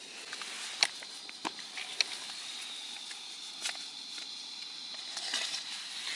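Small canister gas camping stove burning under a cook pot with a steady hiss, with a few sharp clicks and knocks of handling.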